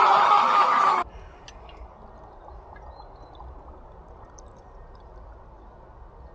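A man's drawn-out voice from a toast, stopping sharply about half a second in, then a faint, steady outdoor background hiss.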